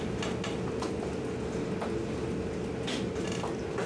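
Chalk tapping and scraping on a chalkboard as a graph is drawn: a series of short sharp ticks, bunched in the first second and again about three seconds in.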